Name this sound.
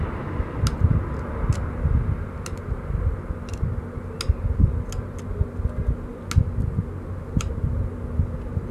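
flintknapping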